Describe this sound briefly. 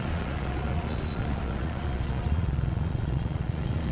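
Steady road traffic noise: motor vehicles running past, with a continuous low rumble.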